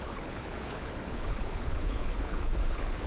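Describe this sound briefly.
Steady rushing outdoor background noise, with a few deep low rumbles.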